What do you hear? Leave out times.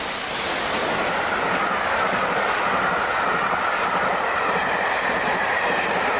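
Peppercorn A1 three-cylinder steam locomotive 60163 Tornado and its coaches passing at speed.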